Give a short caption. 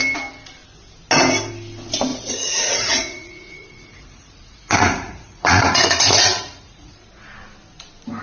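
Metal spatula scraping and clinking against an iron kadai and a steel plate while fried fryums are lifted out.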